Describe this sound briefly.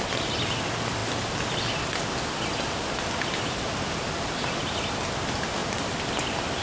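Woodland ambience: a steady hiss.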